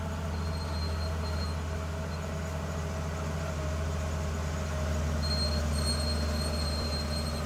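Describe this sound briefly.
Bulldozer's diesel engine running steadily under load as it pushes sand and rock, with short high-pitched squeals of its steel tracks coming and going.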